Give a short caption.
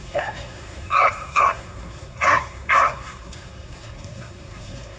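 Beagles barking.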